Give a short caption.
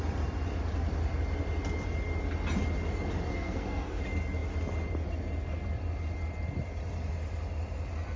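Two CSX diesel freight locomotives, a GE ES40DC leading and an EMD GP40-3 trailing, running past close by with a steady low engine rumble.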